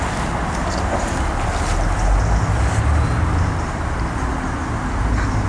Asola MN, Italy - walking on dead leaves
public park, walking on path, on dead leaves, close to Chiese river
Mantova, Italy, 24 October 2012